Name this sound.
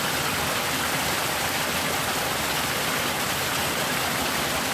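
waterfall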